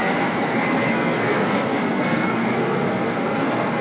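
Steady roar of a B-52 bomber's jet engines in flight, with a thin high whine held over it.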